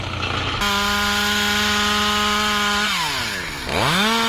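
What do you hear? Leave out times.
Stihl 200T top-handle chainsaw idling.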